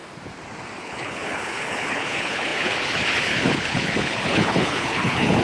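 Sea surf breaking and washing up a sandy beach, swelling over the first two seconds, with wind buffeting the microphone in the second half.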